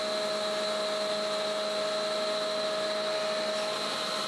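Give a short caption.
Hydraulic winch test stand running: the pump and hydraulic drive give a steady mechanical whine of several held tones over a rushing noise.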